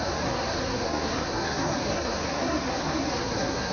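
2012 Buick Verano's four-cylinder engine idling steadily.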